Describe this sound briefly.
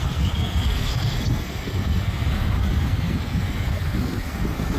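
Wind buffeting the microphone with a fluttering rumble, over small waves washing onto a sandy beach.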